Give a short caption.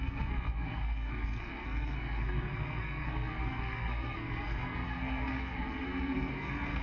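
Subaru BRZ's flat-four engine pulling at speed, heard from inside the cabin, its pitch rising and falling again and again as the revs climb and drop through the corners, over a steady low road rumble.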